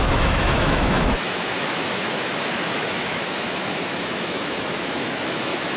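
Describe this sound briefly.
Waterfall rushing.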